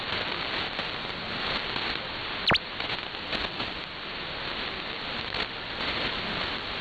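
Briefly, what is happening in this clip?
Shortwave receiver hiss and static on 6160 kHz in synchronous AM, with the weak broadcast station barely above the noise.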